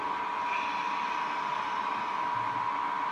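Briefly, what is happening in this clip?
HAG Re 460 model electric locomotive running on Märklin track with its container train: a steady motor whine over wheel and track rumble, growing a little louder as the train approaches.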